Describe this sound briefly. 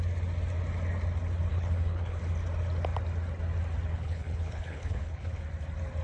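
River water running, with a steady low rumble underneath.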